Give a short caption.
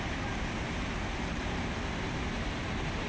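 Steady rushing of the Kivach waterfall and the white-water rapids below it on the Suna River.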